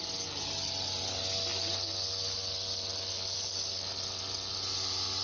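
String trimmer running at a steady speed while cutting grass, a constant motor whine with a hiss from the spinning line.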